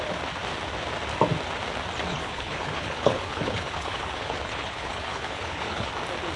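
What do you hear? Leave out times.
Steady rain falling on a fabric canopy tent, with three dull knocks from a microphone being handled and adjusted on its stand.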